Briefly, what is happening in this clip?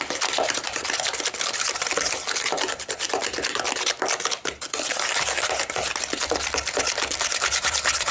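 Egg yolks and sugar being beaten by hand with a whisk in a stainless steel bowl: fast, continuous scraping and clicking of the whisk against the metal, broken by a few short pauses.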